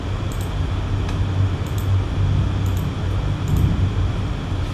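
Steady low background hum with a few faint, scattered clicks.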